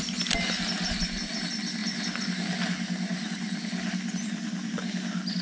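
Steady low hum of the boat's motor, with a single sharp click a little under half a second in.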